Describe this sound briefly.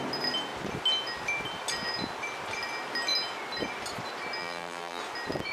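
Wind chimes ringing irregularly, several different notes, as gusts of wind stir them. Wind buffets the microphone, with a few brief low thumps.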